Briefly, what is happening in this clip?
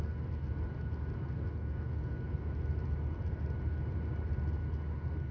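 Cabin noise of a Boeing 737 in its climb after takeoff, heard at a window seat beside the engine: a steady, deep jet engine and airflow rumble with a thin steady whine above it.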